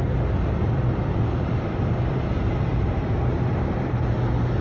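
Steady low rumble of city ambience with distant traffic and a constant low hum.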